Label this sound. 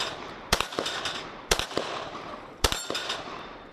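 handgun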